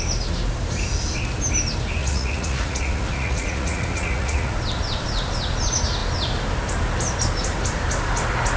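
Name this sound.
bird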